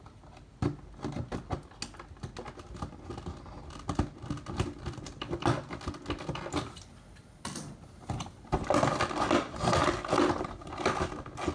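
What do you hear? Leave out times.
Toy packaging being cut open and handled.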